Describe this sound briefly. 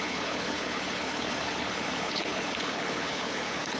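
Steady mechanical hum over an even noise, with a few faint ticks of a fillet knife working along the fish's backbone.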